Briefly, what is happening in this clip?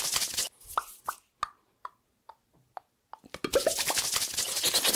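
Close-miked ASMR mouth sounds.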